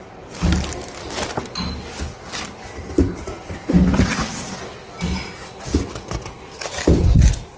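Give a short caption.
Unboxing handling sounds: a plastic bag crinkling and a cardboard box rustling and knocking as things are lifted out, in irregular bursts.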